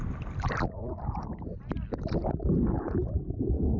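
Sea water splashing, then muffled gurgling and sloshing with irregular knocks as the microphone goes under the surface about a second in.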